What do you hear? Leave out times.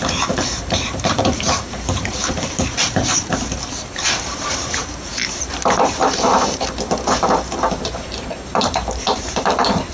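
French bulldog puppies playing and gnawing a chew stick: scuffling and short grunts.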